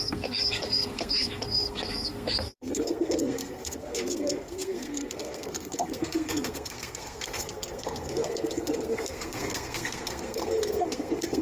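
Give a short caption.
Domestic pigeons cooing, a run of low, repeated coos.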